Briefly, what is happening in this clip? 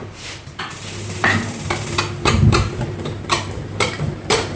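Wire whisk beating pancake batter in a glass bowl, clicking against the bowl's side.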